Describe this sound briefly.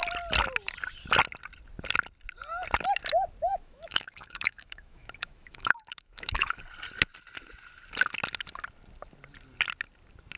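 Water sloshing and gurgling around an underwater camera, with many sharp knocks and clicks against it and a few short bubbling tones.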